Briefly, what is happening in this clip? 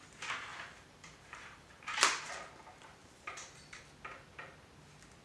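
Willow rods rustling and scraping against each other as they are woven by hand in and out of the spokes of a nest base, in irregular strokes.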